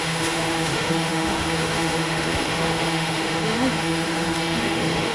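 Camera drone hovering, its propellers making a steady hum.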